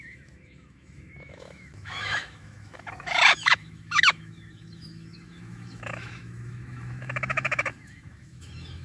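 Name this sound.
parrot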